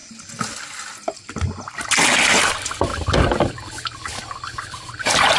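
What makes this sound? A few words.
water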